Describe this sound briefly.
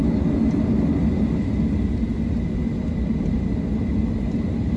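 Boeing 737-700 cabin noise while taxiing: the CFM56-7B engines run at low taxi thrust, a steady low rumble with a faint steady high whine, heard from a seat over the wing.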